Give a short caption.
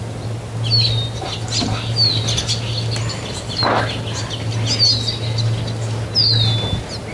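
Small birds at a feeder area calling.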